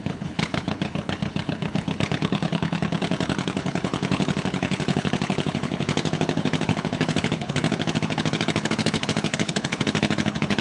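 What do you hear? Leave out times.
Two-cylinder John Deere tractor engines working under load against a pulling sled, with an even, pulsing exhaust beat.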